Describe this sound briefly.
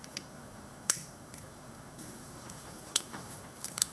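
Fly-tying scissors snipping: about eight sharp, separate clicks at irregular intervals.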